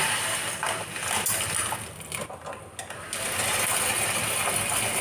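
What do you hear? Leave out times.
Steel ladle stirring and scraping against the bottom and sides of a stainless steel pot of boiling milk.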